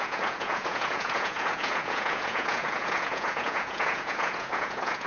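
Audience applause: a room full of people clapping steadily.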